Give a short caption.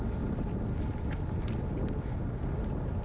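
Steady wind rumble on a bicycle-mounted camera's microphone while riding, mixed with the bicycle's tyres rolling over the road and a few light ticks.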